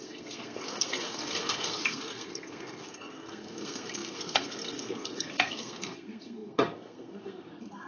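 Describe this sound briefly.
Kitchen tap water running into a stainless steel pot of boiled udon as the noodles are rinsed and drained in the sink. The water runs in two long spells, broken by a few sharp clinks of the pot.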